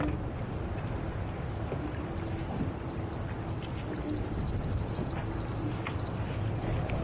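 A fishing reel is wound in while a bream is played on a feeder rod, with two sharp clicks and a steady high pulsing whine throughout. Low wind rumble sits on the microphone.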